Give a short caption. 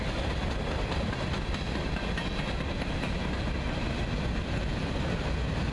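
Freight cars of a Norfolk Southern freight train rolling past on the rails: a steady, loud rumble of steel wheels on track.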